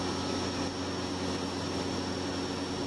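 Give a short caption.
CNC machining center milling the helical thread of a worm shaft on a fourth-axis rotary table with a small end mill: a steady high spindle whine over even machine and cutting noise.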